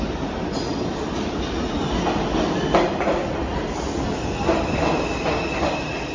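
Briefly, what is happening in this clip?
A Bombardier R142 subway train pulls into the station with a steady low rumble.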